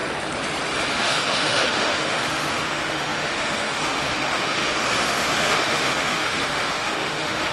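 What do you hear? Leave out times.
Steady outdoor wind and water noise, with a faint low steady hum underneath.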